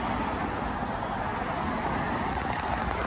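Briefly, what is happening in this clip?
Lorries and other road traffic driving past on a main road.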